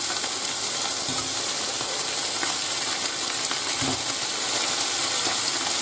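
Whole prawns sizzling steadily in hot fat in a frying pan.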